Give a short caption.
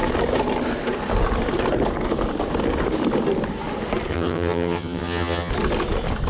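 Mountain bike riding fast down a dirt singletrack: steady tyre and wind noise on the bike-mounted microphone, with the bike rattling and knocking over bumps many times along the way.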